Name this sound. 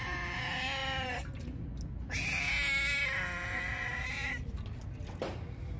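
cat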